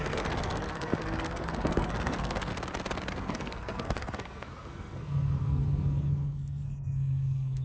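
A car travelling at speed, heard from inside the cabin: loud wind and road rush with crackling wind buffeting on the microphone. About four and a half seconds in, a steady engine drone comes up, and the hiss of the wind soon falls away.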